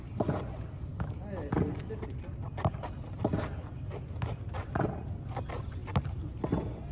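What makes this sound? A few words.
tennis ball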